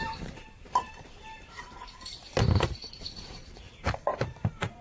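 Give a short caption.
Vegetables dropped by hand into a plastic tray.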